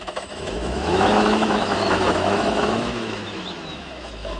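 A Mercedes-Benz 190 SL roadster's four-cylinder engine pulling away, swelling for a couple of seconds and then fading as the car drives off at speed.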